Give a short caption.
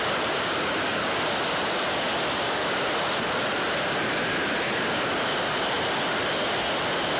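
Freefall wind rushing over the microphone: a loud, steady roar with a faint high whistle running through it.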